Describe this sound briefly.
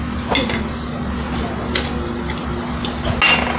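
Metal spoons and a ladle clinking and scraping against ceramic soup bowls and plates: scattered light clicks.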